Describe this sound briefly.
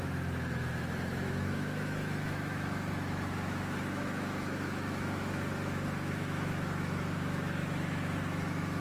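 Small air-cooled engine of a homemade hydraulic mini crane running under load while driving its hydraulic pumps to move the machine along.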